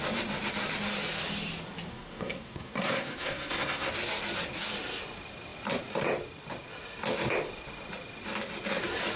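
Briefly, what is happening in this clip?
Kitchen knife slicing an onion thinly on a wooden chopping board: a run of irregular cutting strokes, each one a crisp slice ending in a tap of the blade on the wood.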